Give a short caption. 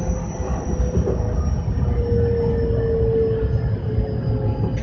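Electric commuter train running along the rails, heard from the driver's cab, with a steady low rumble.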